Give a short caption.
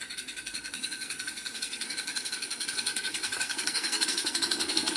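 A 16mm-scale Roundhouse Billy live steam locomotive and its train running on garden railway track: a fast, even chuffing and clatter of small wheels that grows louder as the train comes close.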